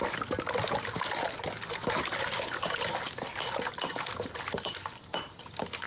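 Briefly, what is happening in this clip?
Hands mixing raw chicken pieces in a wet marinade in an aluminium pot: continuous irregular wet squelching and slapping.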